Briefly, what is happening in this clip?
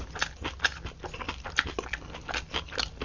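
Close-miked eating of spicy aged kimchi with rice: wet chewing and crunching of the cabbage, with many sharp clicks.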